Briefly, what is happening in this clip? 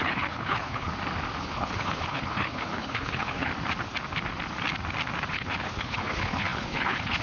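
Steady wind rush on the microphone of a moving motorcycle, mixed with the motorcycle's running and road noise while cruising.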